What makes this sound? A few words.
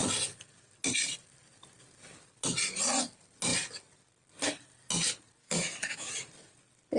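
stir-frying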